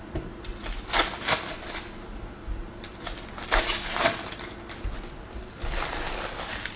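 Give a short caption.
A foil pack of 2014 Panini Prizm football trading cards is handled and opened.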